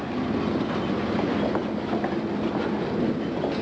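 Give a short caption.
Freight train of flatcars rolling past at close range.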